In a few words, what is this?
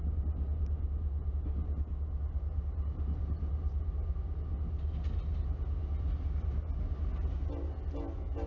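freight train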